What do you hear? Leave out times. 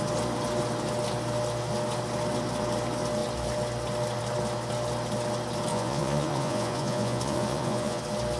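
GE GTW465ASN1WW top-load washing machine running with its basket turning: a steady motor hum with a few constant tones over a continuous rush of water.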